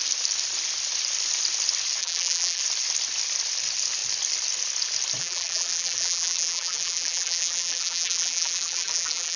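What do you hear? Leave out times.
Flour-dredged carp pieces sizzling as they fry in hot oil in a pan.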